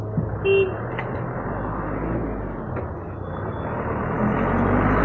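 A truck's engine and tyres approach along the street, steady at first and growing louder near the end as it draws close. A brief high chirp comes about half a second in.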